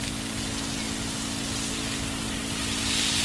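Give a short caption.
Water spraying from a garden hose nozzle onto a vegetable bed.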